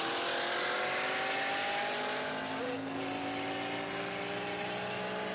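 Race cars at full throttle, heard from inside a chasing car: the engine note climbs steadily through the gears, with an upshift about three seconds in and another near the end.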